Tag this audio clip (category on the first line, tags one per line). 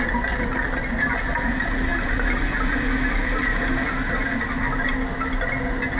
Soundscapes > Nature
phenological-recording
soundscape
weather-data
sound-installation
Dendrophone
natural-soundscape
nature
data-to-sound
modified-soundscape
alice-holt-forest
field-recording
raspberry-pi
artistic-intervention